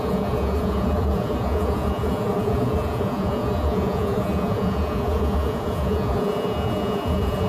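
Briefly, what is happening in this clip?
Electric hair clippers buzzing steadily.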